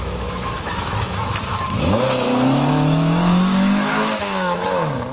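Peugeot 205's engine pulling hard uphill at full throttle. The note sinks at first, then climbs steadily in pitch from about one and a half seconds in and drops near the end.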